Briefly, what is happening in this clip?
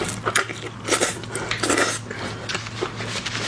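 Close-miked eating sounds of a person biting and chewing a soy-marinated shrimp: irregular wet chewing and mouth noises, over a faint steady low hum.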